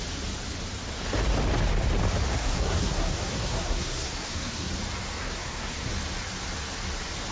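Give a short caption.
Thunder over steady rain.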